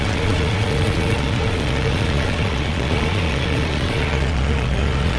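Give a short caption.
Ford 5000 tractor engine running steadily under load, driving a New Holland 488 haybine cutting alfalfa: an even, deep drone that doesn't change.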